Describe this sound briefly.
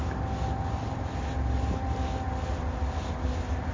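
Wind rumbling on the microphone, with the faint steady drone of a distant approaching diesel freight train.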